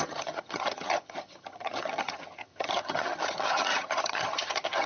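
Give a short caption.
Thin plastic blister tray crinkling and scraping as small plastic and metal top parts are pried out of it by hand, with small clicks among the rubbing. The sound comes in irregular bursts with a few short pauses.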